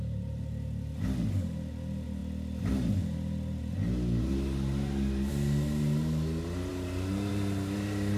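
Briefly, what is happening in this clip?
Can-Am Maverick X3 side-by-side's turbocharged three-cylinder engine idling steadily just after starting, with two short knocks.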